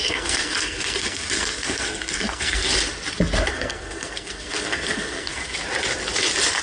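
Plastic packaging crinkling and rustling under the hands as a wrapped diamond painting canvas is opened and smoothed flat, with many small crackles.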